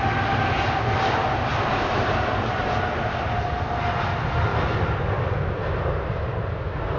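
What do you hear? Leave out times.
Boeing 777-300ER's GE90 turbofan engines spooling up to take-off thrust.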